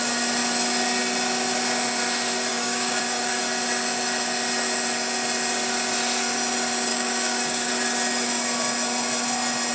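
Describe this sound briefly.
Phlatprinter CNC mill running steadily as its small end mill cuts a fibreglass sheet: a loud, constant motor whine over cutting hiss.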